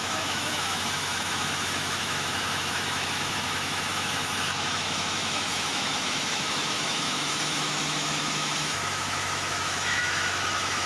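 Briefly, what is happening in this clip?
Sawmill saw bench running with a steady mechanical drone as a timber beam is fed through it.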